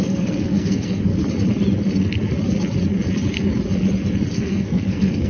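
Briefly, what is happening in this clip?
Bike rolling along concrete sidewalk and street.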